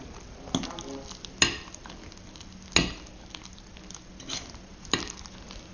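A utensil stirring a thick potato, carrot and flour dough in an enamel bowl: soft scraping and squelching, with sharp knocks against the side of the bowl about every second, at irregular intervals.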